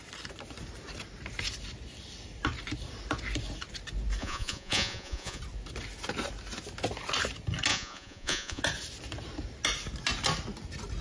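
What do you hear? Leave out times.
White cardstock being creased with a bone folder and handled: scattered sharp taps and clicks of the folder and card over a soft paper rustle.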